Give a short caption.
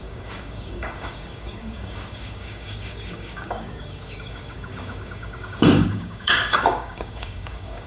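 Steel kitchen utensils and containers knocking and clattering as they are handled: a few sharp knocks.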